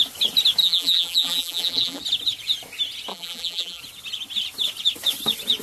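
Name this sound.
duckling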